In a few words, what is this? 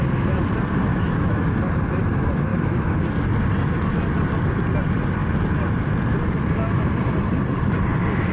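car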